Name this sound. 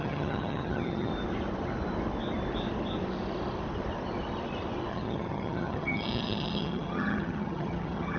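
vehicle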